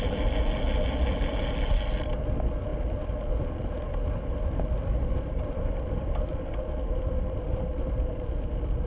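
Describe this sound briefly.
Wind rush and road rumble from a road bike ridden at race speed, picked up by a bike-mounted Fly6 camera, with a few knocks over bumps.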